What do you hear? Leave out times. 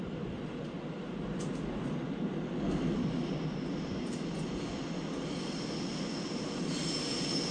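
Interior of a Seoul Line 3 subway car running through a tunnel: a steady rumble of wheels on rail and car noise.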